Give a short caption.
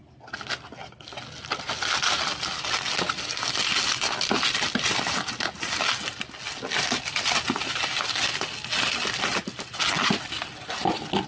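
Plastic packaging crinkling and rustling as it is handled and pulled out of a cardboard box by hand.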